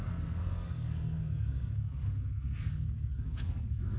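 CFMoto UForce 1000 side-by-side's V-twin engine idling steadily, a low even rumble.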